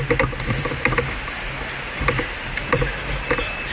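Footsteps on pavement, short sharp clicks about two a second, over a steady low rumble of wind and handling noise on a handheld camera.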